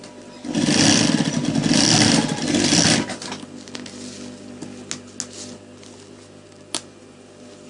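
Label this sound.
sewing machine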